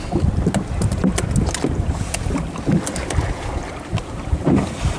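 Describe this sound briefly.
A small open boat at sea: irregular knocks and slaps come at uneven spacing over a steady wash of wind and water.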